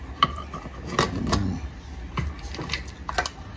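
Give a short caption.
Bakelite foot-controller housing being handled and pressed together.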